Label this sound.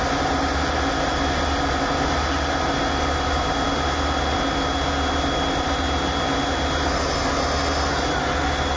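engine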